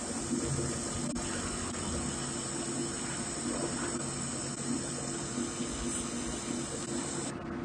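UV laser marking machine running while it marks glass: a steady hiss over a low hum. The sound drops away suddenly about seven seconds in, and a single sharp click comes near the end.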